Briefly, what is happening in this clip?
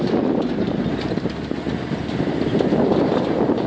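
Swamp buggy running along a bumpy dirt trail, its engine droning under a constant rattle and clatter from the open vehicle's frame.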